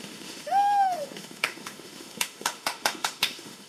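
Ground fountain firework spraying sparks with a steady hiss, then a run of about eight sharp crackling pops in the second half. A short, high-pitched call that rises and falls comes about a second in.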